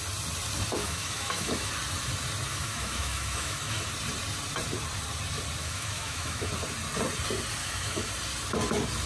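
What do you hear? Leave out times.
Shredded banana heart frying in a non-stick pan, sizzling, while a wooden spatula stirs and scrapes through it with scattered clicks against the pan.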